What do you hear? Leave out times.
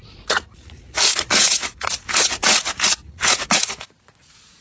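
Slime being pressed and folded by hand, giving a rapid run of sharp pops and clicks as air pockets burst.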